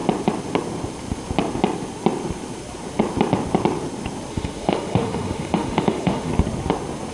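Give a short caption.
Fireworks display: aerial shells going off in quick succession, many sharp bangs coming in uneven clusters, some close together like crackling.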